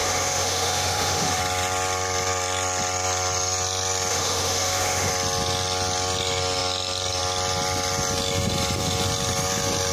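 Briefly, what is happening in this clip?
Small engine of a backpack power sprayer running steadily at constant speed, driving the sprayer while it delivers a continuous mist from the lance.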